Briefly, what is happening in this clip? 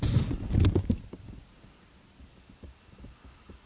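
A cat gives one short, high meow.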